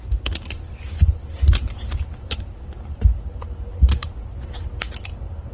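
Irregular light clicks and taps from handling small objects, with a few dull thumps, the loudest about one and a half seconds in.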